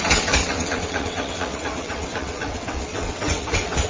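Rapid metallic clicking and knocking as a bicycle's rear wheel lock is worked on by hand, over a continuous low rumble.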